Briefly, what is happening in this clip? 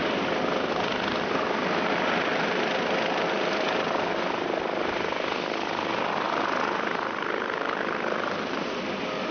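Airbus Helicopters H145 twin-turbine helicopter taking off.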